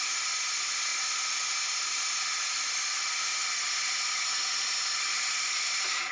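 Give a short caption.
Vertical milling machine's end mill cutting a pocket into a metal plate: a loud, steady high-pitched cutting whine over a hiss.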